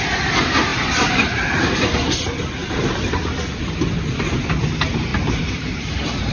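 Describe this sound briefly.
LNER A4 Pacific steam locomotive 60009 'Union of South Africa' and its train of coaches rolling slowly past along a station platform.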